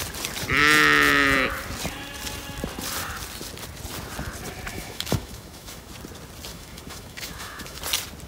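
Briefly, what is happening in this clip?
Zwartbles sheep bleating.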